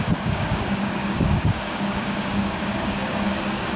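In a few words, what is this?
train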